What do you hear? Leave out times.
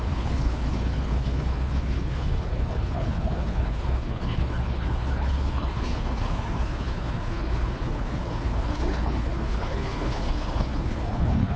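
City street traffic noise under a steady, heavy low rumble of road noise and wind on the microphone from a moving electric scooter.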